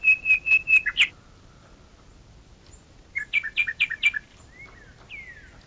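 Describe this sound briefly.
Small songbird chirping.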